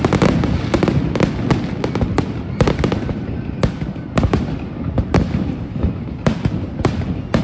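Aerial fireworks display: a rapid run of sharp bangs and crackles at first, then single bangs and short clusters at irregular gaps of roughly half a second to a second.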